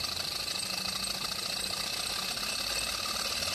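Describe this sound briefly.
Small brass model Stirling engine running on a tea-light candle, its pistons and flywheel making a steady, rapid mechanical rattle.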